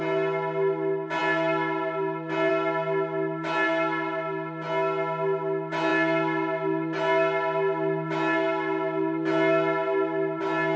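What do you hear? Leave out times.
A large bronze church bell swinging in the belfry of Bremen Cathedral.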